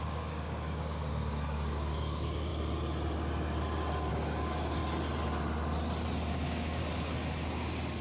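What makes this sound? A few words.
tractor engine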